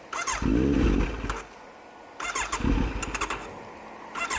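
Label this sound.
motorcycle starter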